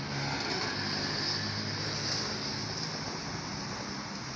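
Street traffic: a car's engine and tyres as it drives past, over a steady hum of road noise.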